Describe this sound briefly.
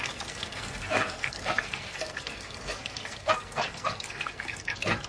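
Black, sludge-laden water gushing out of a radiator as it is flushed, running down a board into a plastic bucket and splashing.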